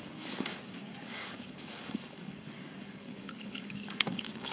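A hand squeezing and working damp, crumbly flour in a steel bowl, with wet squishing. Near the end water is poured in from a bottle, and a sharp tap sounds about four seconds in.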